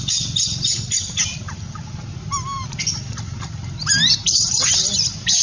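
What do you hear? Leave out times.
Baby macaque screaming.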